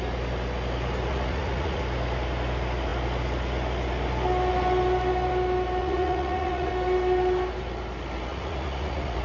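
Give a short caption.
Narrow-gauge train's horn sounding three long blasts over the steady rumble of the moving train.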